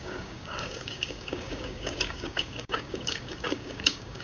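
Close-miked eating sounds: irregular crackling clicks as roasted meat on the bone is torn apart by hand and bitten.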